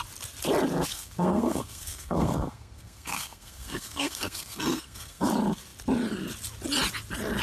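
Small dog growling in short bursts, about one a second, while play-wrestling with a cat, with scuffling noises in the grass between the growls.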